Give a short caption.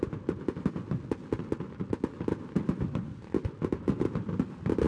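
Fireworks display: aerial shells bursting with deep booms over a dense, continuous run of sharp cracks and crackling.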